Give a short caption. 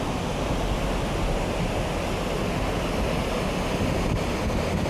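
Steady rushing of a shallow river running over rocks, with wind buffeting the microphone.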